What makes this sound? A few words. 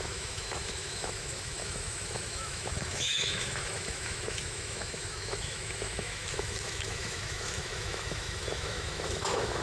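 outdoor ambience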